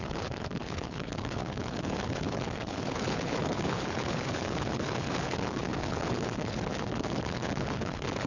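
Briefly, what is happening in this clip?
Motorcycle riding at road speed, recorded from a camera mounted on the bike.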